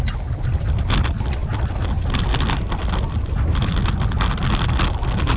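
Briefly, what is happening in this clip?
Wind buffeting the microphone of a camera moving fast along a rough dirt trail, a steady low rumble with frequent irregular knocks and rattles as the rig jolts over the ground behind a pulling husky team.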